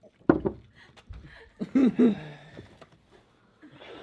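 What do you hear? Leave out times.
Short pained vocal sounds from young men burning from a ghost pepper: a few brief groans and a breathy exhale.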